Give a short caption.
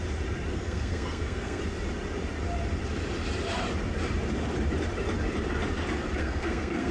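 Container wagons of a long freight train rolling past: a steady rumble of steel wheels on rail.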